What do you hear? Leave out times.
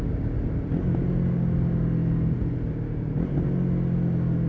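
Yamaha YZF-R3's parallel-twin engine through an Akrapovic carbon slip-on exhaust, running at a steady cruise with heavy wind rumble on the microphone.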